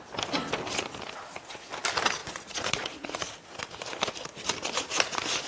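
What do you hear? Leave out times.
Sheets of paper rustling and crinkling as a letter is folded and handled, an irregular run of small crackles.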